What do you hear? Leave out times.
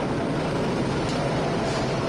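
Vintage IRT low-voltage (Lo-V) subway cars moving through an underground station: a steady, loud rumble of steel wheels on the rails, with a faint high wheel squeal at times.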